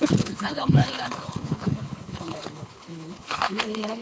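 People talking in the background in unclear, untranscribed words, with a few light clicks.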